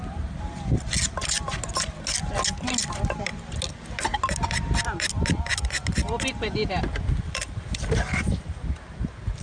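Wooden pestle and plastic spoon working shredded green papaya in a clay mortar, making som tam: a quick, uneven run of knocks and clacks through most of the clip, over a low rumble.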